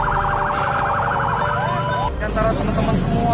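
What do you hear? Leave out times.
Police car siren in a fast yelp, rising sweeps repeating quickly.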